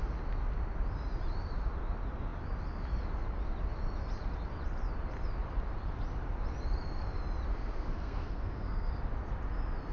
kyu shiba-rikyu gardens, tokyo - small bridge